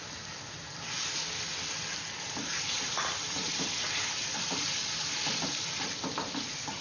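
Raw mutton pieces sizzling as they fry in hot oil in a pressure cooker, stirred and turned with a silicone spatula that scrapes against the pan. The sizzle grows louder about a second in. This is the first searing stage, frying the meat until its colour changes.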